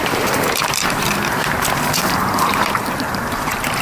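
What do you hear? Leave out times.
A dog drinking water poured from a plastic bottle: trickling and sloshing water with a scatter of small wet clicks from her lapping.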